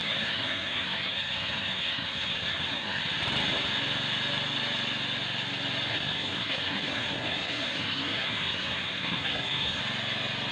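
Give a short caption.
Small petrol engine of a homemade walk-behind grass cutter running steadily at working speed while it is pushed through tall grass.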